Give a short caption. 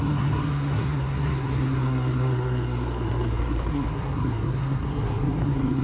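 ATV engine running while the quad is driven, its pitch rising and falling gently with the throttle.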